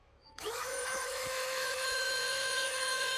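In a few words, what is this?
rotary tool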